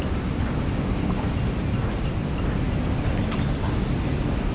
woudsend: midstrjitte - the city, the country & me: wooded area at the ship canal
stormy day (force 7-8), trees swaying in the wind, water laps against the bank
city, the country & me: june 13, 2013